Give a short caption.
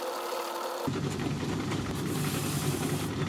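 Myford ML7 lathe running, turning a small phosphor bronze bearing with a cutting tool.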